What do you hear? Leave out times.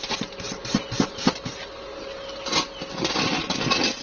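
Stick (arc) welding a steel door hinge onto a steel pipe with a covered electrode.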